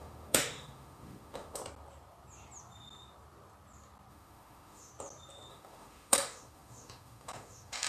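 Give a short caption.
Small plastic LEGO pieces clicking and tapping as they are picked up and pressed onto a LEGO baseplate.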